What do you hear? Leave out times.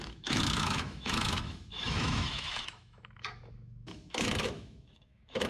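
Steel rear bumper being worked loose and pulled straight off the truck frame: a run of irregular metal scraping and clanking.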